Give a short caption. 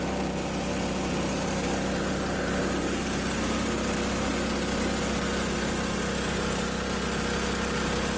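Small gas-powered water pump engine running steadily at a constant speed, with pumped water rushing over a sluice box's riffles.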